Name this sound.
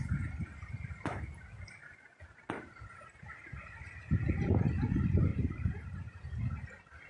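wind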